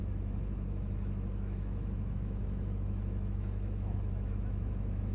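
Boat engine running steadily under the deck, a loud, even low drone with no change in pace.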